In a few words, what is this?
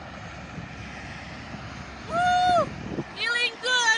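voice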